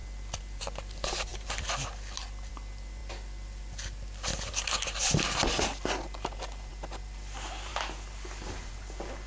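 Samsung WF9700N3W front-loading washing machine on its wool cycle, the drum turning slowly so the wet blankets flop over with sloshing and rustling, over a steady low hum. The loudest flop comes about four and a half to five and a half seconds in, with smaller ones before and after.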